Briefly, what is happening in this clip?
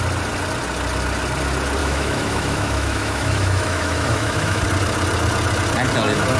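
Peugeot 207 petrol engine started for the first time after a head gasket replacement.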